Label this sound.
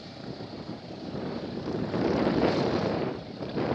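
vehicle engine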